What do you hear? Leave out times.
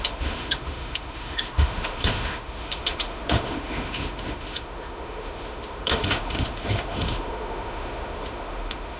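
Rubber brayer rolling acrylic paint across a gel printing plate, with irregular clicks and taps as it is worked back and forth and set down.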